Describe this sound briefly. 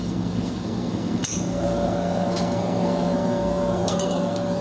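Light metal clicks as the coffee is levelled in the espresso portafilter, and a knock as the portafilter is locked into the machine.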